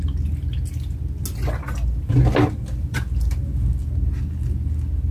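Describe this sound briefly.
Hands working flour and water in a steel tray to knead chapati dough: soft wet squishing and scraping.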